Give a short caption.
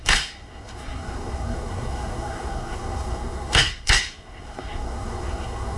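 Claw hammer striking the steel setting tool of a Lord & Hodge grommet kit, clinching a brass grommet and washer into tent canvas: two quick blows.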